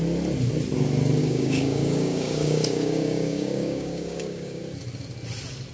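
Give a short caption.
Handheld corded electric drill running under load, its bit pressed to the flywheel centre of a bare Suzuki K6A engine block.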